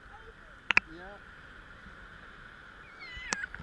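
Water lapping and sloshing around an action camera held at the sea surface, with two sharp knocks on the camera, about a second in and near the end. Short voice-like calls come in between.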